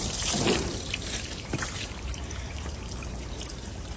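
Hose spraying water against a car's side panel. The spray drops off about a second in, leaving quieter trickling and dripping.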